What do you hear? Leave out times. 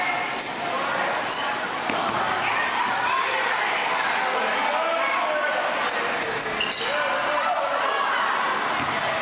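Crowd of spectators chattering in a large gymnasium during a basketball game, with a basketball bouncing on the hardwood floor and many short, high-pitched sneaker squeaks from the players.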